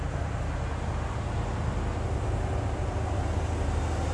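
Steady low rumble of idling diesel semi-truck engines, with an even noise on top.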